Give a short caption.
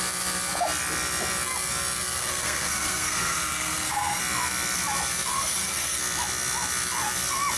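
Cordless electric pet clipper running with a steady hum while trimming a three-week-old poodle puppy's fur.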